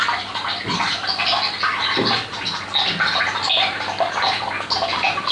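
Turtle tank water bubbling and trickling, with an irregular patter of small drips and splashes from the rising air bubbles.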